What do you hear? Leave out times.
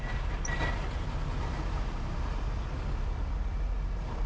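Heavy truck engine running with a steady low rumble.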